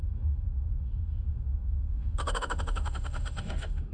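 Steady low road and engine rumble heard inside a moving car's cabin. About two and a half seconds in, a loud pulsing tone with many overtones comes in for about a second and a half and cuts off sharply.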